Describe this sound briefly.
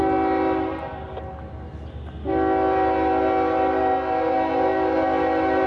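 CSX freight diesel locomotive's multi-chime air horn sounding a short blast.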